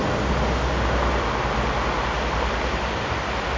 竹湖村, Changbin Township - Thunder and waves
Sound of the waves, Traffic Sound, Thunder
Zoom H2n MS+XY